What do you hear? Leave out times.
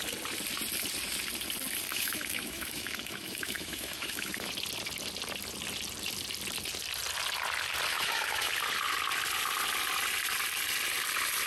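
Hot oil deep-frying a thick slice of watermelon in a cast-iron cauldron: a continuous crackling sizzle.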